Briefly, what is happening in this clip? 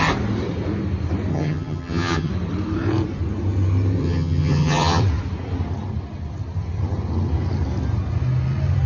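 Monster truck engines revving hard, their pitch rising and falling as the trucks drive, with several sharp bangs along the way.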